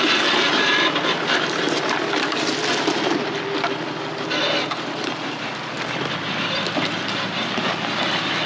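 Toyota 80 series Land Cruiser crawling slowly over a rocky riverside track: a steady engine and tyre rumble with scattered sharp clicks and cracks of loose stones under the tyres. It grows fainter in the second half as the vehicle moves away.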